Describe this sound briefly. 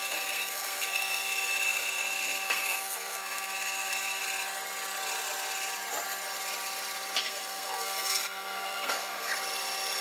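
Bandsaw running steadily, its blade cutting a curved line through a thick glued-up wooden panel: a constant motor hum with the hiss of the blade in the wood.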